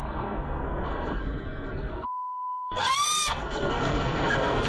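Steady rumbling road noise in a moving car. About two seconds in it is cut by a censor bleep, a steady beep tone, which covers swearing. Then comes a short high cry rising and falling in pitch, and rough loud noise with a sharp crack near the end.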